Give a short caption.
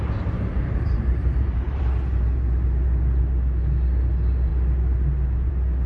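Steady low rumble of a car's engine and tyres on the road, heard from inside the moving car's cabin.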